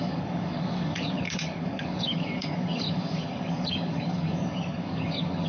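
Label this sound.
air rifle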